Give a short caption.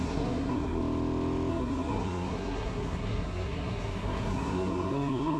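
Tuned 125cc motorcycle engine with a modified intake and exhaust, ridden under way.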